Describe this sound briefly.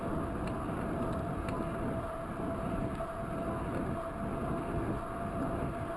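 Raleigh Talus 29er mountain bike rolling along a paved trail: a steady rumble of tyres and wind, with a constant thin whine over it.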